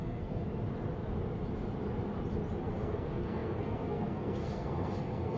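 Inside the passenger car of an Alstom Movia R151 metro train running between stations: a steady rumble of wheels on rail and running gear, with a few light ticks in the second half.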